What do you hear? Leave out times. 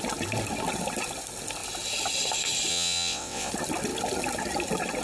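Underwater sound of scuba breathing.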